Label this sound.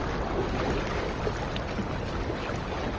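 marker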